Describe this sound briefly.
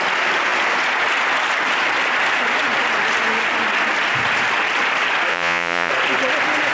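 A crowd applauding steadily and without a break.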